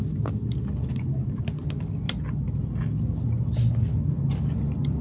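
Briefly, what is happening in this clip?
A small dog chewing food picked off the ground: scattered, irregular crunching clicks. A steady low rumble runs underneath.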